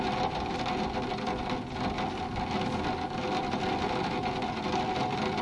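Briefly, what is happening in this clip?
Light rain falling on the glass of a skylight, heard from the room below: a steady, dense patter of small drops.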